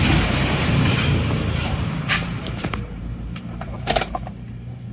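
Isuzu Panther Touring diesel engine, freshly rebuilt, running at about idle just after being started. It is louder for the first couple of seconds, then settles to a steady low hum, with a couple of sharp clunks like a car door about two and four seconds in.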